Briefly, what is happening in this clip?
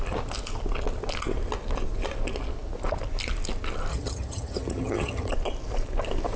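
Close-miked chewing and biting of fried sausage, with many small irregular clicks and crackles of the mouth through the whole stretch.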